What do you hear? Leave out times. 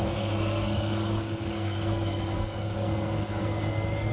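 Feller buncher's diesel engine running steadily.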